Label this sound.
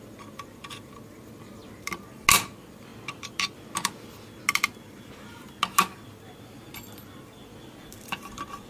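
metal tool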